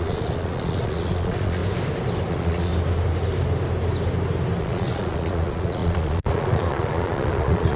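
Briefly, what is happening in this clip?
Summer outdoor ambience.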